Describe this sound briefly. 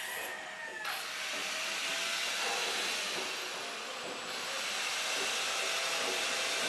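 Handheld power grinder working stainless steel: a continuous hissing scrape with a whine that steps up and down in pitch.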